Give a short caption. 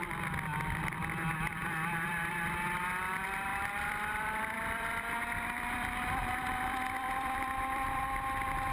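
Iame X30 125cc two-stroke kart engine at race pace, recorded on board.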